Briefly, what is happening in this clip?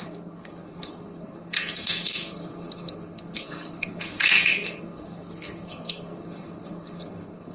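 Gloved hands peeling raw shrimp in a plastic basin: scattered small clicks and crackles of shells being pulled off.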